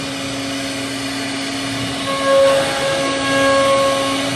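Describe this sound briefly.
CNC router spindle cutting into a wood panel: a steady high-speed whine over a rushing hiss.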